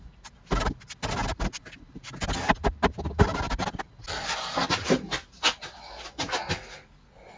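Irregular clicks, knocks and scraping of hands handling plastic and metal parts inside a car door stripped down to its window regulator mechanism.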